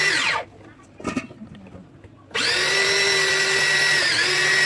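Electric rotary drum grater shredding carrots, its motor running with a steady whine. About half a second in the motor is released and winds down, falling in pitch. It is off for about two seconds with a light knock, then is switched on again, its pitch dipping briefly near the end.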